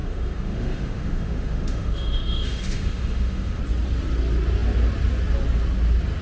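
Street traffic noise: a low rumble of passing motor vehicles that swells in the second half, with a brief high-pitched tone about two seconds in.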